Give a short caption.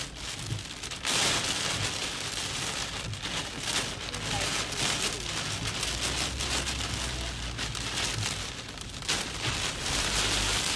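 Heavy rain pelting a car's windshield and roof, heard from inside the moving car.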